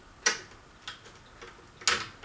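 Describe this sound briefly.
Irregular sharp metallic clicks and clinks as the metal parts of a Crest ceiling fan's switch housing are handled and worked loose during removal.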